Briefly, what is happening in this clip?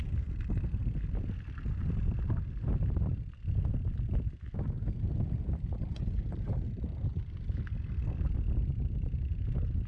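Wind rushing over a helmet-mounted camera's microphone while mountain biking, with the bike rattling and knocking over rough, stony ground.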